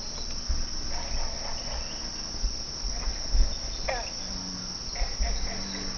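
Crickets chirping in a steady high-pitched drone, with an uneven low rumble on the microphone underneath.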